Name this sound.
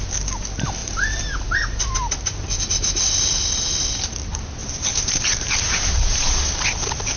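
puppy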